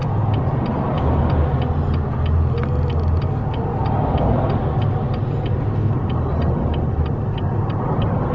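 Steady low rumble of a road vehicle, with light, regular ticking about two and a half times a second.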